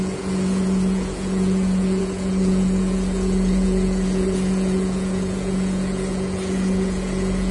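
Electric motors of a pappad dryer machine, its blower motor and chain-drive motor, running with a steady low hum and a fainter tone an octave above.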